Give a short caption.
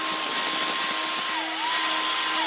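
Benchtop belt sander running with an 80-grit belt while steel screwdriver bits are sanded on it, with a hiss of metal on the abrasive belt.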